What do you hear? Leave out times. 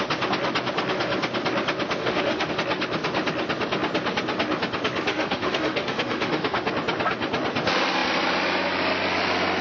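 Steam traction engine running, a dense rapid mechanical clatter.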